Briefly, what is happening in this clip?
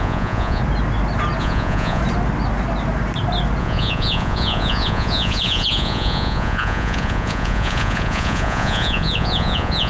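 Young Aseel chicks peeping.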